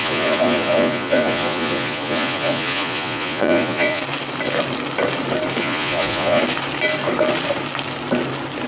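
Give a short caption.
Sliced onions sizzling in hot oil in an aluminium pot while a spatula stirs them, scraping and now and then knocking against the pot.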